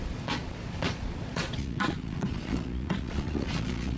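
Machete chopping into a wooden pole, about six sharp strikes roughly half a second apart, with a few lighter taps among them, cutting a notch in the wood.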